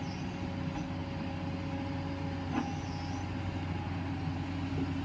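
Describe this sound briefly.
JCB tracked excavator's diesel engine running steadily.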